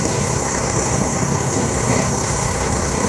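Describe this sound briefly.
Steady machine noise.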